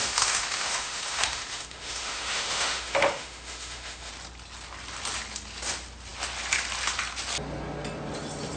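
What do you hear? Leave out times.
Water running from a kitchen tap over leafy greens being rinsed in a steel sink, with leaves rustling and small clinks.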